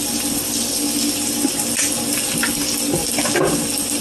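Rice and mixed vegetables frying in an oiled pan: a steady soft sizzle. There is a sharp click about two seconds in and a louder knock a little past three and a half seconds.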